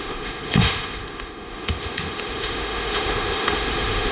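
A hatchet splits a piece of kindling on a wooden chopping block: one sharp, loud chop about three quarters of a second in, followed by several lighter clicks and knocks of wood. A steady rushing noise grows near the end.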